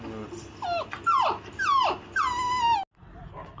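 Puppy whining: about four high, falling whines in quick succession, the last one longer, cut off suddenly about three seconds in.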